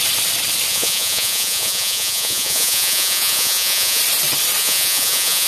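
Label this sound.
frying food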